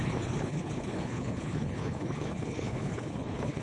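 Motorcycles riding along at steady speed: a low, even engine drone mixed with wind rushing over the microphone.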